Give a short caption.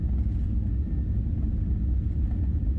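Boeing 737-800's CFM56-7B turbofan engines heard from inside the cabin over the wing, spooling up to takeoff thrust.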